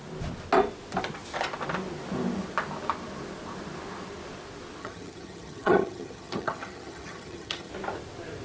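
Metal cross rail handled on a table while it is slid through a fabric banner hem: scattered clicks, knocks and light scraping. The loudest knock comes about five and a half seconds in.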